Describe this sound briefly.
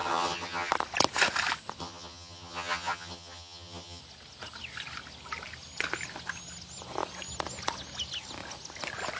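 Hands groping and sloshing through mud and shallow muddy water, making irregular splashes in bursts of varying loudness.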